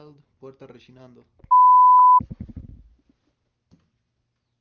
Sound effects > Objects / House appliances
Door squeaking / creaking
An old wooden door from a friend's house. It squeaks a lot when opening/closing. Recorded using a Zoom H4Essential with its native mic.